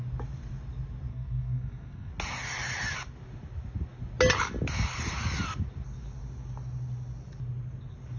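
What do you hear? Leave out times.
Diced onions and green peppers sizzling in a hot cast-iron skillet, with a utensil clinking and scraping against the pan as they are stirred.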